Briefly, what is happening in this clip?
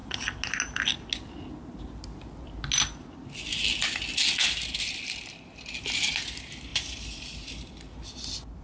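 A run of small sharp clicks and taps.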